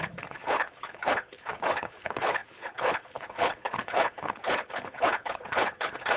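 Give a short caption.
Hand-cranked chaff cutter chopping green fodder: the blades on its flywheel slice the fed bundle in a fast, even rhythm of chopping strokes that runs without a break.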